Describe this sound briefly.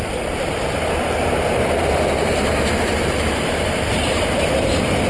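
A line of vehicles driving past: a steady rush of engine and tyre noise that swells and eases several times as they go by.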